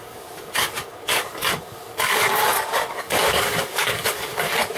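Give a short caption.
Small plastic building bricks clicking and tapping as pieces are picked out and pressed together.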